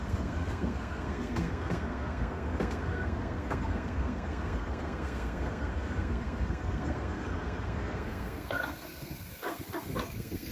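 Train running along the track: a steady low rumble with scattered clicks of the wheels over rail joints. About eight and a half seconds in, the rumble suddenly drops away to a quieter background with a few knocks.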